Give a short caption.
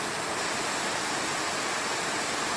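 Waterfall sheeting down a broad sloping rock slab into a pool: a steady rush of falling water.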